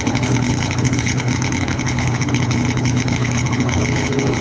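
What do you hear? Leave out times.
Turismo Carretera replica race car's engine idling loudly.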